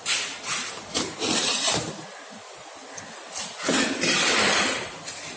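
A few light knocks and scrapes in the first two seconds, then a louder, longer scratchy noise starting with a sharp knock about four seconds in.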